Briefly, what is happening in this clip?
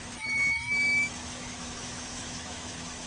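A vehicle engine running steadily with a low hum.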